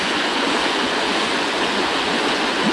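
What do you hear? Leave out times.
A shallow river running over a stony riffle: a steady rush of flowing water.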